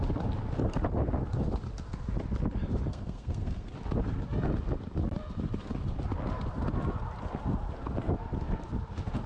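A horse cantering over soft woodland ground, its hoofbeats falling in a steady rhythm, with wind buffeting the microphone.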